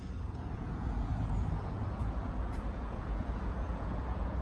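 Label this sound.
door latch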